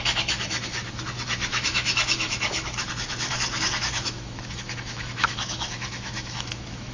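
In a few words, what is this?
glue applicator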